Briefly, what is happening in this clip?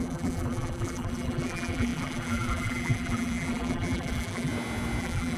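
Steady low hum over faint outdoor background noise.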